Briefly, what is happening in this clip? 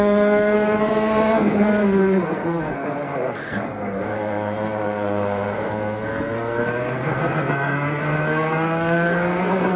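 Two-stroke racing kart engine running hard, its pitch climbing slowly.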